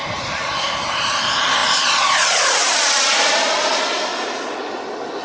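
Turbine of a CARF-Models Viper Jet RC model jet (an 18 kg-thrust King Tech turbine) on a fly-by. The whine and rush build to a peak one and a half to two and a half seconds in, where the pitch drops as the jet passes. It then eases off and swells again near the end.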